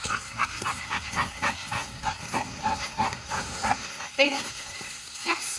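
Dog panting quickly and steadily, about three to four breaths a second.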